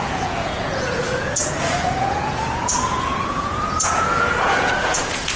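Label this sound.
siren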